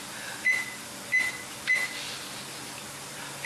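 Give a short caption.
Over-the-range microwave keypad beeping as its buttons are pressed to set a 10-minute timer.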